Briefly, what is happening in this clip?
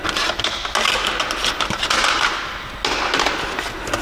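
Irregular clicks, knocks and light clatter, coming in uneven clusters with short gaps between them.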